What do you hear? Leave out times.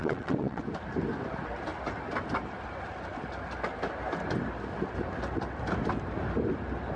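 Riding in a carriage of a 15-inch-gauge miniature train: steady running noise with frequent, irregular sharp clicks and rattles from the wheels on the rails and from the coach.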